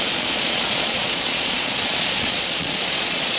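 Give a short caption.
A steam locomotive hauling a train of coaches past at close range: a steady loud rush of exhaust and wheels on the rails.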